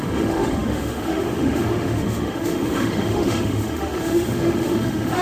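Steady low rumble of heavy vehicles in a busy transit station, with faint voices of people around.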